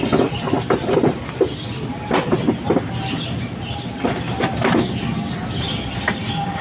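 A Mitsubishi Lancer's plastic air filter box being closed by hand: irregular plastic knocks and clatter as the panel filter is seated and the lid pressed down, with sharp clicks as it is latched, the loudest about four and a half seconds in.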